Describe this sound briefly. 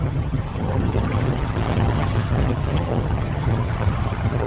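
Wind on the microphone and harbour water lapping against the rock ledge.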